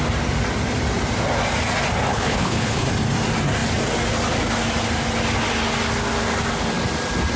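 An engine running steadily at idle: a low, even hum with a faint constant tone.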